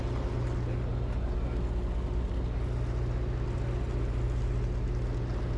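Fishing boat's engine running with a steady low drone, under a constant hiss.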